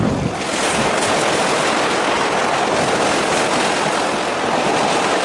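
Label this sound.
sea waves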